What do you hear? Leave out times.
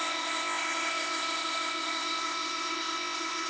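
Electric heat gun running steadily, its fan motor giving a steady whine over the hiss of blown hot air, as it heats a motorcycle wheel hub so the hub expands to take a frozen bearing.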